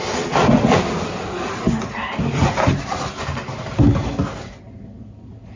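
Cardboard shipping box being opened by hand: its flaps scraping and knocking, with a few sharp knocks and rustling of the paper shred filler inside.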